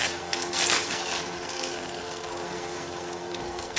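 Scattered light clicks and scrapes of metal as a Subaru manual transmission is lowered out of the car on a transmission jack, over a steady hum.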